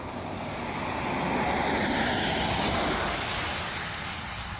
Sound effects > Vehicles
Car driving in Tampere. Recorded with iphone in fall, humid weather.
auto, car, city, field-recording, street, traffic